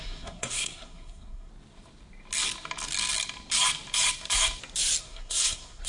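Hand ratchet wrench worked through the holes of a motorcycle clutch drum onto a gearbox bolt, clicking in short repeated strokes about two a second from about two and a half seconds in, after a few light tool clicks.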